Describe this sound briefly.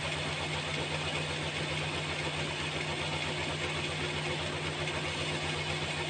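Large band sawmill running steadily, its blade sawing lengthwise through a big trembesi (rain tree) log: a constant machine hum with a bright hiss of the cut.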